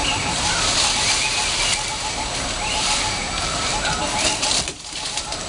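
Birds calling outdoors: short chirps and a rapid repeated trill over a steady, fairly loud noisy background. A sharp click about four and a half seconds in, after which the background briefly drops.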